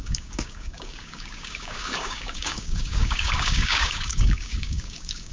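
Water splashing and streaming out through the mesh of a crab pot as it is hauled up out of shallow creek water, with a dull thump about four and a half seconds in.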